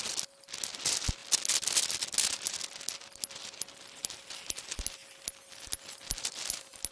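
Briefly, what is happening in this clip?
A moderated PCP air rifle is fired and cycled at a bench: a run of sharp clicks and knocks, with two louder stretches of rustling handling noise and a faint steady tone underneath.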